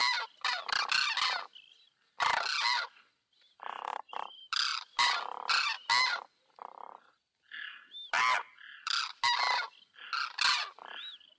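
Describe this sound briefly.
Common cranes calling.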